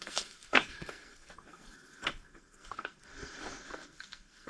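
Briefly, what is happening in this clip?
A hiker's footsteps on rocky ground.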